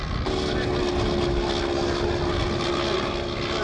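Sopwith Triplane's rotary engine droning in flight overhead, a steady hum that sets in about half a second in and holds.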